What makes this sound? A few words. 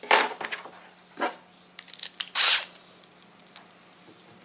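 cordless drill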